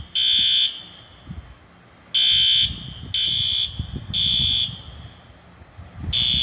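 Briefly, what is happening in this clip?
Fire alarm sounding its three-beep evacuation pattern.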